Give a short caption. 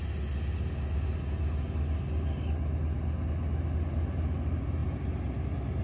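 A State Railway of Thailand Hitachi diesel-electric locomotive pulling a passenger train away from a station, its engine giving a loud, steady low drone as it passes.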